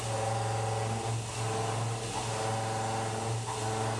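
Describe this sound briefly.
A 2-inch, five-flute high-feed shell mill roughing 4140 pre-hard steel at 1330 RPM.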